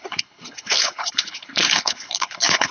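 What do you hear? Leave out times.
Baseball cards and their pack wrappers being handled.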